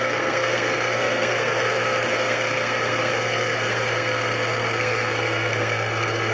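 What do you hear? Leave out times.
Motorcycle engine running steadily at cruising speed, with wind and road noise. The engine's pitch drifts gently up and down with small changes in speed.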